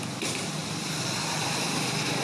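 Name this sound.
vehicle engine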